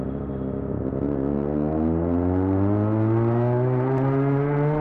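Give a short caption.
Motorcycle with a loud exhaust.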